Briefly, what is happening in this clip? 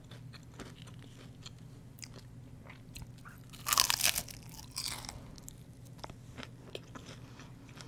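Close-miked bites into crunchy taco shells.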